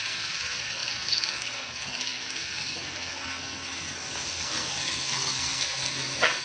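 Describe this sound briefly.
N-gauge model trains running on a layout's track.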